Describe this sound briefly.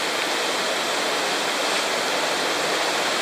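A steady, even hiss that runs without a break or change in rhythm.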